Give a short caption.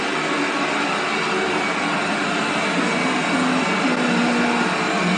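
Eufy robot vacuum cleaner running across a hard floor: a steady whir of its suction motor and brushes.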